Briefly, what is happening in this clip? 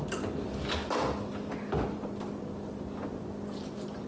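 Items being handled inside an open refrigerator.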